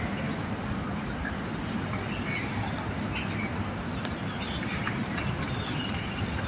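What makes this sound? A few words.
cricket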